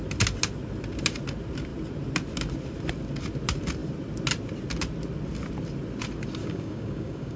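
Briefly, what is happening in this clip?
Plastic CD jewel cases clicking and clacking against one another as they are handled and restacked.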